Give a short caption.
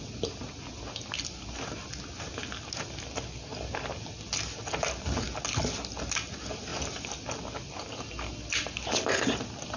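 Close-miked chewing of mouthfuls of dal, rice and scrambled egg eaten by hand.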